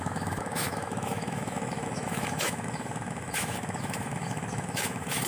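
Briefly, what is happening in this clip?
Steel shovels being worked by hand in wet river sand.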